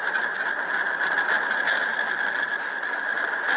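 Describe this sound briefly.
Continuous dense rattling and clattering of things shaken by a strong earthquake, heard on an NHK city-camera clip of the magnitude 7.2 Miyagi quake shaking Sendai at upper-5 intensity.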